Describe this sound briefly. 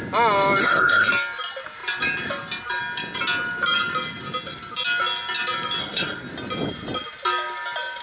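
Several cowbells clanking irregularly on cows grazing close by, with overlapping ringing tones of different pitches.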